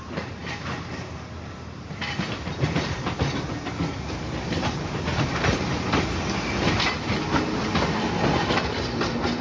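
Okayama Electric Tramway streetcar No. 7102 rolling past at close range, its wheels clicking and knocking over the switches and rail joints of a track junction. The clicks start about one and a half seconds in, come thickest as the car goes by, and ease off near the end.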